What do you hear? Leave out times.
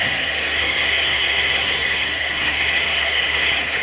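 Electric polisher fitted with a sandpaper disc, running steadily as it wet-sands a yellowed plastic headlight lens.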